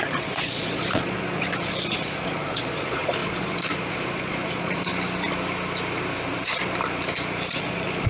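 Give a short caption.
Trading cards being handled by gloved hands: a card in a thin plastic sleeve slid into and out of rigid plastic toploaders. The sound is faint scattered clicks and short scraping swishes.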